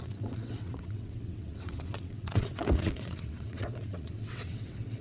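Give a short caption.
Pages of a large picture book being turned.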